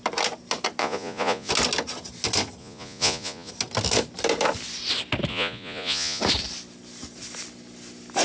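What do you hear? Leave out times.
Handling noise from a plastic toy figure and a plastic dollhouse: scattered clicks, taps and knocks with brief rubbing and scraping, irregular throughout, over a faint steady hum.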